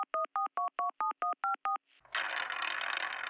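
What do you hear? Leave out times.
Touch-tone telephone dialing.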